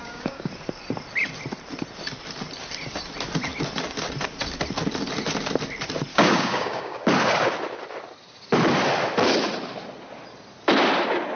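A horse's hooves clip-clop as a horse-drawn buggy moves off. Then, about six and a half seconds in, comes a series of about six gunshots, each with a long echoing tail.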